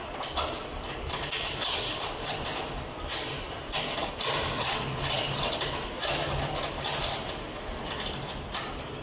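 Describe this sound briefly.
Quick, irregular clicks and light taps from a PDP drum's tension rods and head as the rods are tightened by hand during tuning.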